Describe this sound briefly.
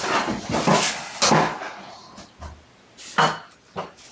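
Someone handling things in the room.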